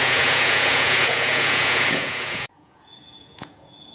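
A loud, steady hiss with a couple of faint clicks that cuts off suddenly about two and a half seconds in, followed by a much quieter room with a single click.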